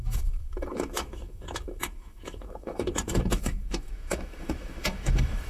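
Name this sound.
kiln lid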